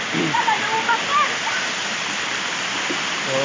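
Waterfall pouring onto rock close by: a steady, unbroken rush of water.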